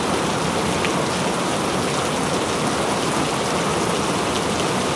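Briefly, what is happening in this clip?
Steady rain, an even hiss with faint scattered drop ticks.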